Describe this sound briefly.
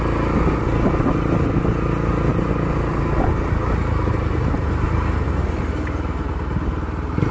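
Bajaj Pulsar NS200's single-cylinder engine running steadily through a custom-made aftermarket exhaust, a deep, bassy note.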